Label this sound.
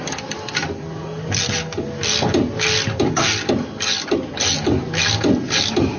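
ratchet wrench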